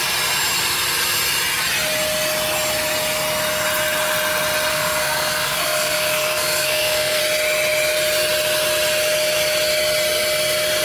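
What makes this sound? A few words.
carpet extractor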